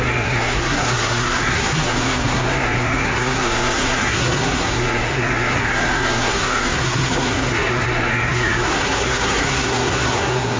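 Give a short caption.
Tow boat engine droning steadily under the rush of wind and water.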